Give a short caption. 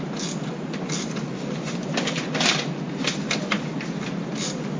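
Small metal tools and hardware clicking and clinking irregularly as screws and fittings are worked on a metal stern drive.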